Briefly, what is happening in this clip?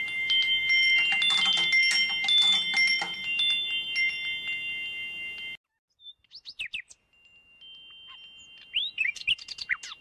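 Chimes ringing: many light strikes, each leaving several high steady tones sounding together.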